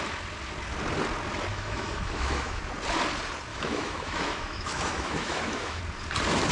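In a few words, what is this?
wind and surf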